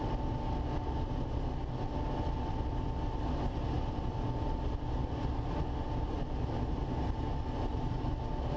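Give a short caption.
Combine harvester running steadily while cutting standing corn, with a constant machinery hum and a steady high-pitched whine over it.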